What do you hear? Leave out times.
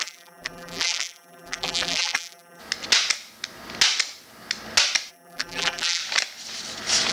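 MAX HD-50DF flat-clinch stapler, held in one hand, firing staple after staple through paper.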